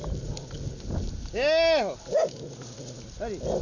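Short animal cries among cattle and a herding dog: a few brief calls that rise and fall in pitch, the loudest about halfway through and a fainter one near the end.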